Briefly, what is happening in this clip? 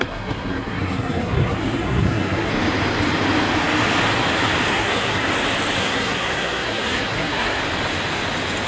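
Passenger train coaches rolling past on the station tracks.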